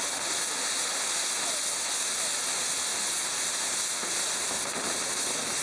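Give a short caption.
Maltese ground fireworks (nar tal-art): revolving wheel pieces firing jets of sparks with a steady, dense hiss and fine crackle.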